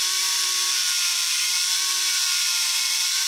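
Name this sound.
rotary tool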